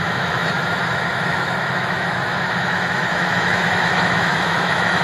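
Engine of sugar beet harvest machinery running steadily: a low hum under an even mechanical rush, getting slightly louder.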